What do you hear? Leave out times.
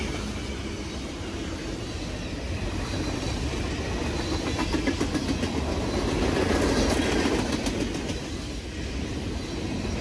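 Freight train rolling past at close range.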